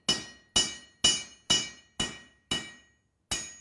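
Cross-peen hammer striking a red-hot quarter-inch square steel bar laid over a hot cut hardy in the anvil, cutting the bar at its notch. Eight sharp ringing blows about two a second, the last after a short pause and ringing longest.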